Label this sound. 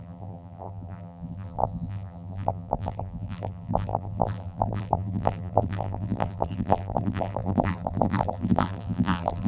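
horse hooves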